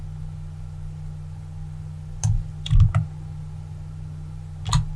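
Computer mouse and keyboard clicks: a single click about two and a half seconds in, a quick cluster around three seconds, and a pair near the end, over a low steady hum.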